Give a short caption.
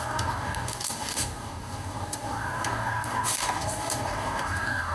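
A few sharp clicks.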